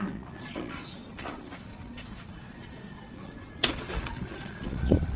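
Pigeons in a loft: soft cooing, then a sharp clap about three and a half seconds in and a flurry of wing flaps as a pigeon flies up and lands on the grain feeder.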